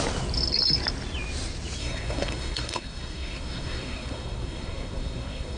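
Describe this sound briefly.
Footsteps and rustling as someone hurries through bank grass and takes up a fishing rod.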